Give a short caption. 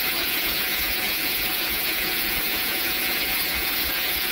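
Airliner cabin noise on the ground before takeoff: the jet engines' steady hum with a constant whine, over an uneven low rumble.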